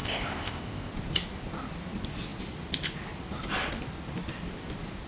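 A handful of faint, scattered clicks of a hex key and small screws being worked out of a power wheelchair's plastic armrest controller, over near silence.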